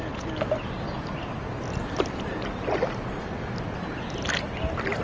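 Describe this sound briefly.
Kayak paddle dipping and splashing in river water at irregular intervals, with small sloshes and knocks against a steady background hiss of moving water.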